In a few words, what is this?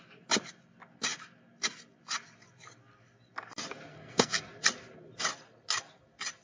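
hoe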